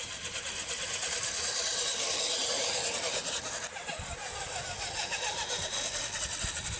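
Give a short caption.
HSP Pangolin 1/10-scale RC rock crawler driving past: a high motor and gear whine with tyre noise that grows louder as it approaches.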